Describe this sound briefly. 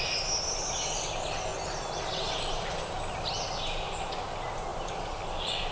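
Wild turkey gobbling faintly among calling songbirds, with several quick rising whistled notes from the songbirds.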